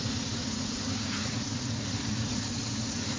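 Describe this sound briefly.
Breaded flounder fillets frying in butter and olive oil in a nonstick pan: a steady sizzling hiss, with a steady low hum underneath.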